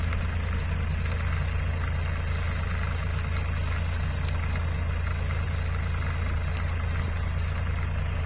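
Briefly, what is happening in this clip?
Massey Ferguson 7250 DI tractor's three-cylinder diesel engine running steadily under load while it pulls a round straw baler, with a constant low drone.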